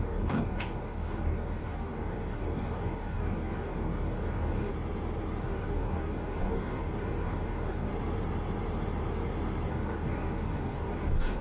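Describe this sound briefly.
Steady low hum of a diesel railcar standing at a station platform, heard from the driver's cab, with a few short knocks and clunks.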